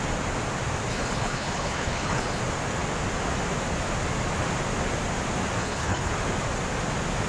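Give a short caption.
Steady roar of a glacier-fed waterfall rushing through a narrow rock gorge.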